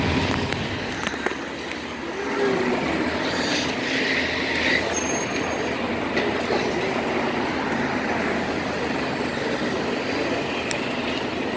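City street traffic: city buses and cars running and driving past, with a steady engine tone wavering in pitch and a few light clicks.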